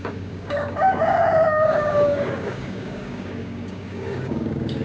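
A rooster crowing once, a single call about two seconds long that drops slightly in pitch at the end, over a steady low mechanical hum.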